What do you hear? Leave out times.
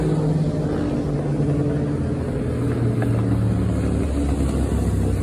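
Dirt bike and motorcycle engines revving as several bikes ride past in wheelies, their engine notes rising and falling.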